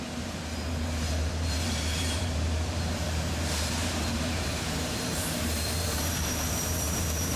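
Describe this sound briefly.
Class 73 locomotive approaching and passing close, hauling tank wagons.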